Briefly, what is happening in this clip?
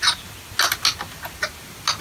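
Wrench clicking against a steel turnbuckle as it is turned to tension a gate anti-sag cable: a dozen or so sharp, irregular clicks.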